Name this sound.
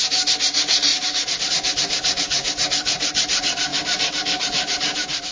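sandpaper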